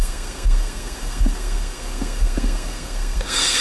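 Several dull, low thumps at irregular intervals over a steady low mains-like hum, like knocks carried through a desk into the microphone; a breath is drawn near the end.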